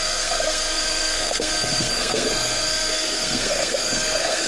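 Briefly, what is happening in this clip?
Handheld drill fitted with a mixing paddle, running steadily while it stirs water-based paint in a bucket, with the paint swishing underneath.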